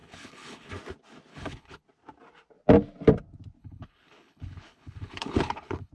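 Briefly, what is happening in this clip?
Cardboard box and its packaging being handled and unpacked: irregular rustling and scraping with sharp knocks.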